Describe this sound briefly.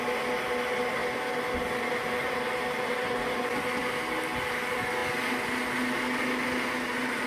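Countertop blender motor running steadily as it purées a tomato and chile mixture.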